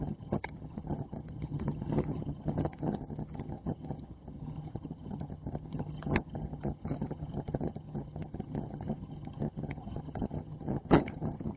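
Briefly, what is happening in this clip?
Road bicycle climbing a steep grade at walking pace, heard through a handlebar-mounted action camera.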